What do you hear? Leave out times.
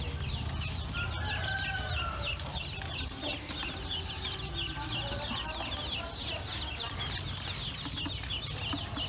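Pekin ducklings peeping constantly in short, high chirps as they feed.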